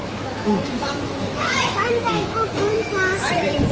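A young child's voice, squealing and babbling, with two higher squeals near the middle and toward the end, over background voices.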